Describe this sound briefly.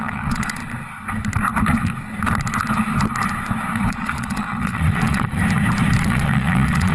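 Dog sled gliding over a snow trail: a steady, rumbling scrape of the runners on snow, with small rattles and knocks from the sled.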